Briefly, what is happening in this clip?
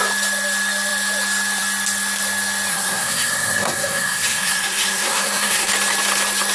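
Cloth rubbing and wiping over a plastic projector cabinet.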